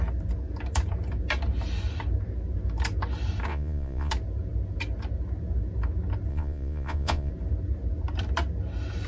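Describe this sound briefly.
Scattered light plastic clicks and taps as a hooked needle lifts stitches off the plastic needles of a circular knitting machine during cast-off, with a couple of brief rustles, over a steady low hum.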